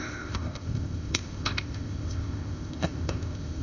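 A few faint, scattered clicks and taps of a plastic LCD writing tablet and its stylus being handled, one a little sharper about a second in, over a low steady room hum.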